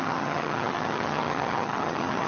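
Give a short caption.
Steady urban road traffic noise.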